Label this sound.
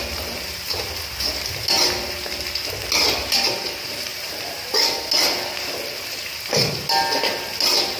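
stir-frying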